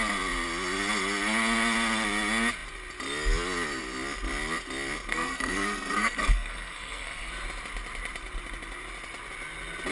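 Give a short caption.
Kawasaki KX65 two-stroke dirt bike engine with a Pro Circuit expansion pipe and silencer, revving up and down as the bike is ridden.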